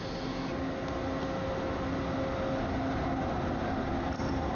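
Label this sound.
metal knocks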